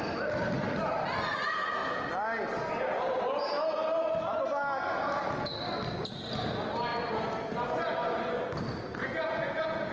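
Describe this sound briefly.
Basketball game in a gym.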